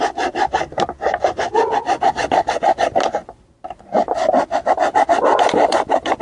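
A knife sawing back and forth through a plastic bottle: quick, even rasping strokes, about six or seven a second, stopping briefly just past the middle and then going on. The stiff plastic is hard going for the knife.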